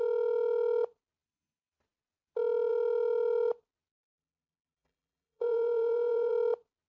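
Outgoing call ringing tone of a video call: three long, steady beeps of one pitch, each about a second long, with silent pauses between, as the call rings out unanswered.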